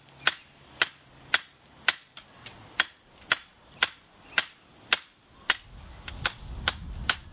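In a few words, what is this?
hammer on anvil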